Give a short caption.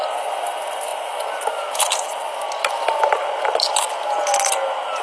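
White PVC drain fittings being handled and a sanitary tee set onto a cut PVC pipe: a series of sharp plastic clicks and knocks.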